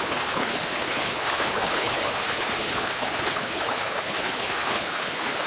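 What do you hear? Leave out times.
Stream water cascading over rocks, a steady rush that slowly grows quieter.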